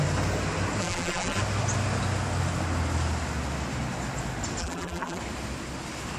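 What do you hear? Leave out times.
Street traffic: cars running and idling in a slow line.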